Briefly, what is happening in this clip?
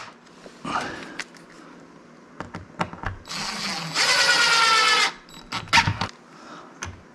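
A DeWalt 20V cordless impact driver drives screws through a metal door hinge into wood.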